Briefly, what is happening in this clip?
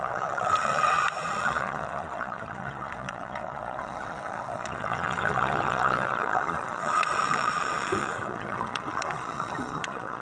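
Scuba regulator breathing heard underwater.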